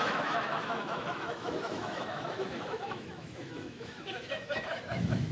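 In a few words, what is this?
audience laughter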